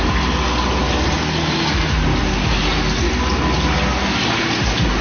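Water running steadily from a salon backwash basin's handheld shower sprayer as hair is rinsed.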